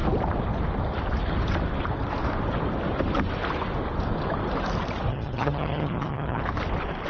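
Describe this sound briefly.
Wind buffeting the microphone over the steady wash of choppy sea around a Stellar S18 G2 sea kayak being paddled.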